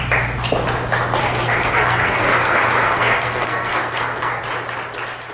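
Audience applauding: many hands clapping that builds up and then fades away near the end, over a steady low hum.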